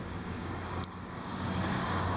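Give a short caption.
A road vehicle driving past.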